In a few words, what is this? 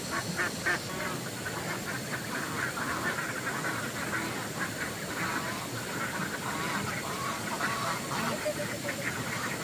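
duck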